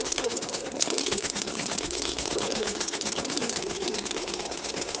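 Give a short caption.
Aerosol spray-paint can being shaken, its mixing ball rattling in rapid, steady clicks.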